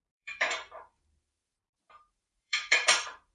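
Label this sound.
ratchet wrench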